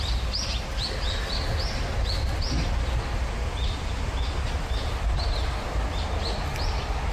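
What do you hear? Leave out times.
Small birds giving many short, high chirps over a steady low outdoor rumble.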